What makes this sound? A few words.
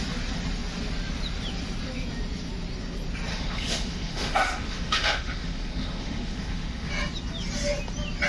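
parakeet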